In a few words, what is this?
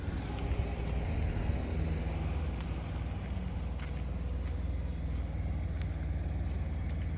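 engine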